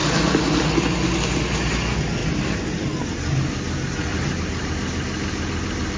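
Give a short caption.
John Deere 6930 Premium tractor's six-cylinder diesel engine running as the tractor drives past.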